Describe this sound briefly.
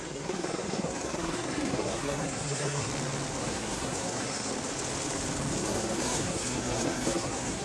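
Light helicopter flying overhead, its turbine engine and rotor making a steady drone.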